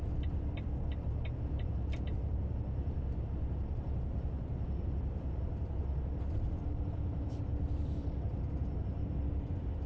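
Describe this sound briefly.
A car driving, heard from inside.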